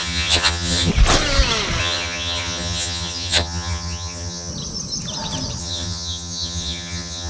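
Baitcasting reel casting a lure: two sharp clicks about half a second in, then a falling whine as the spool spins out and slows. Another single sharp click comes about three and a half seconds in, over a steady high hiss of outdoor background noise.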